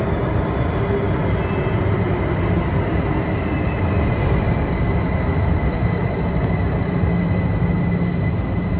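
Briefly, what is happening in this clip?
Train approaching through a curved tunnel into an underground station: a steady low rumble with thin, high, steady wheel squeal above it.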